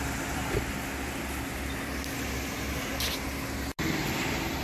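Car engine idling with a steady low rumble. The sound cuts out for an instant about four seconds in, then the same kind of idle carries on.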